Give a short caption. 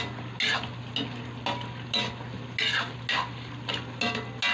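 A utensil stirring fish in thick, simmering escabeche sauce in a metal wok, clinking and scraping against the pan many times while the sauce bubbles and sizzles. The clinks come thick and fast.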